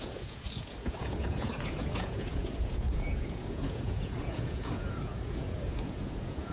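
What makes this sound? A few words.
insects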